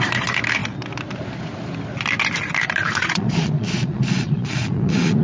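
Aerosol chain lube sprayed in short hissing bursts through a straw nozzle onto a motorcycle drive chain, twice, over a regular ticking of about two to three clicks a second.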